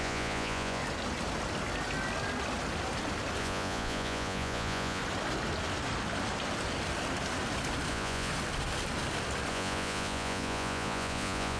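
Water splashing steadily into a public fountain's basin, a constant rushing hiss.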